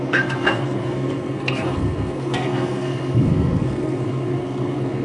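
Metal spatula stirring and turning chicken pieces in a wok, clinking against the pan a few times in the first few seconds, over the steady sizzle of the simmering sauce.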